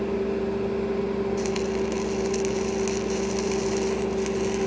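Stick welding arc struck about one and a half seconds in, then a steady crackle and spatter as a cellulose-coated electrode burns on the underside of 6-inch schedule 80 pipe. A steady engine drone runs underneath.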